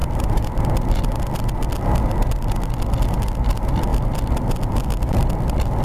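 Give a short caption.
Car driving at road speed, heard from inside the cabin through a dashcam microphone: a loud, steady rumble of road, tyre and engine noise, heaviest in the low end.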